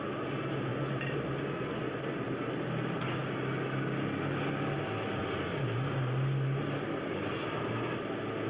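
A steady low hum with a few faint clinks of forks on ceramic plates.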